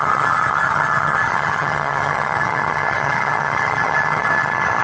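Model trains running on an exhibition layout: a steady whirring hum with a thin, high steady whine over it.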